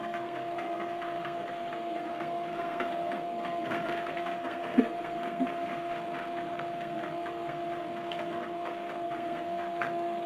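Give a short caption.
Electric treadmill running.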